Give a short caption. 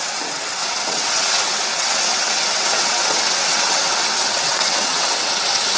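Fresh mint leaves, dried red chillies and coriander seeds sizzling in hot oil in a metal pan while a flat spatula stirs them, with a few light taps of the spatula against the pan. The sizzle is the leaves' moisture cooking off as they are roasted on low heat.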